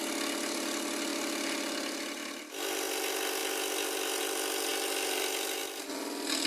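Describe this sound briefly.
Electric scroll saw with its blade cutting through a thick wooden board. A steady motor hum.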